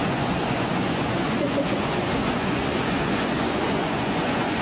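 Ocean surf breaking on a sandy beach, a steady rush of waves and foam.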